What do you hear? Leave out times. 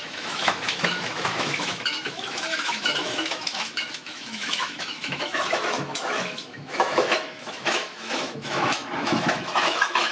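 Rice being washed by hand in water in an aluminium pot: grains swishing and rubbing under the fingers, with many small clinks and scrapes against the metal.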